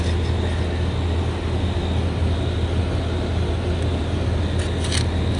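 Steady low outdoor rumble, with a few short scrapes of a small metal garden trowel pushing wet soil, near the start and again near the end.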